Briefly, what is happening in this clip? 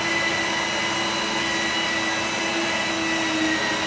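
Steady whine of an electric motor running without a break, its pitch drifting slightly.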